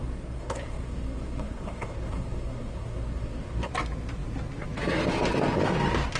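Hands working on a reel-to-reel tape recorder: a few light clicks and taps from handling its metal knobs and parts, then a rough scraping rattle for about a second and a half near the end, over a steady low hum.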